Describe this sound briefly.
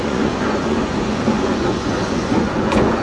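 Vintage tram running along street track, heard from its open front platform: a steady rumble of wheels on rails with a faint hum, broken by a few sharp clicks.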